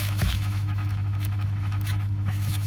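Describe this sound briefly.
Small metal clicks and clinks of brake caliper pistons being handled and worked out of a Brembo four-piston brake caliper.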